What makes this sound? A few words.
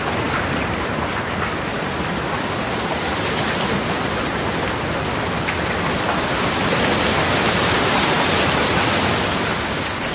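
rain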